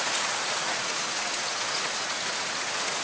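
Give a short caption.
Steady rain falling, an even hiss of many drops that keeps up without let-up.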